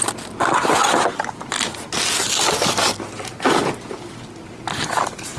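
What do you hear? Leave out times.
Knife cutting into the plastic shrink wrap of a sealed trading-card box.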